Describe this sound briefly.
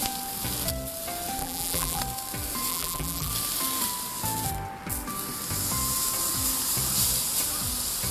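Beef steak sizzling steadily on a hot iron griddle plate set over campfire embers.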